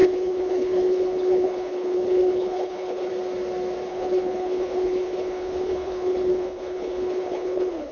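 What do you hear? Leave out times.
Anway Clear Trak cyclonic upright vacuum running on commercial carpet with a steady high whine and hiss.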